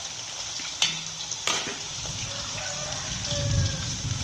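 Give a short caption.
Cubed potatoes deep-frying in hot oil in an aluminium wok: a steady, rain-like sizzle.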